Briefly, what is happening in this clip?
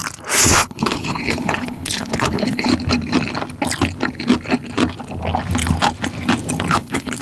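Close-miked eating sounds: jjapagetti noodles slurped, and pickled yellow radish (danmuji) crunched and chewed.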